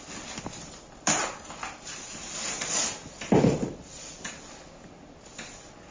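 Leather ankle boot being pulled off and set down on a laminate floor: a sharp knock about a second in, some rustling, then a dull thud of the boot landing on the floor about three and a half seconds in, followed by faint shuffling.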